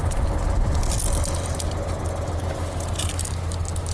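A metal rod pushed and worked down into loose tilled soil: a few short scrapes and clicks of metal against earth and clods. Under it runs a steady low rumble, most likely the hitched tractor's engine idling.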